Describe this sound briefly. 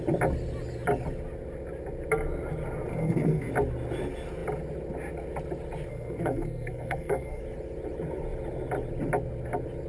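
Steady hum of a fishing party boat's engine, with irregular short knocks and clicks on deck.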